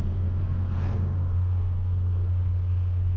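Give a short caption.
Hyundai Veloster Turbo's turbocharged four-cylinder, with a catless downpipe and straight-piped exhaust, running steadily at cruise, heard from inside the cabin. A handful of short sharp cracks cut through.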